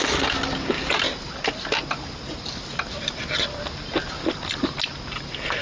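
Close-up eating sounds: a person pulling grilled meat off bamboo skewers with the teeth and chewing, heard as a string of irregular short clicks and smacks.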